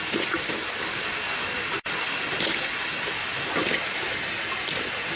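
Soft plops and light knocks, several times, as pieces of chicken and sliced root are dropped into a clay pot of water, over a steady hiss.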